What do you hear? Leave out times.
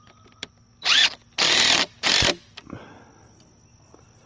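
Cordless drill-driver driving a screw through a wooden slat into a trellis upright.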